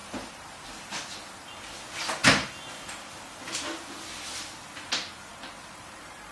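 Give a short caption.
A string of sharp, irregular knocks and clunks from something being handled in a small room.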